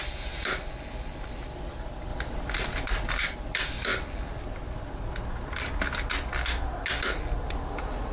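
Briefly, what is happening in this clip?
Leica M2 rangefinder's mechanism being worked by hand with the back open.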